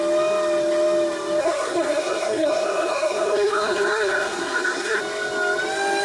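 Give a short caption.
Pedal-driven generator whining as it spins up. Its pitch climbs in steps as the pedalling gets harder and the power output rises.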